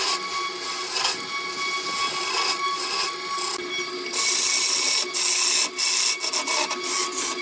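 Wood lathe spinning a wooden block while a hand-held tool is pressed against it, giving a hissing scrape in repeated strokes over the machine's steady whine.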